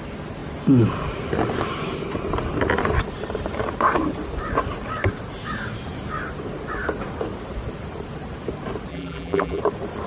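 Steady high-pitched chorus of crickets, with a few short creaks and clicks and one sharp click about five seconds in.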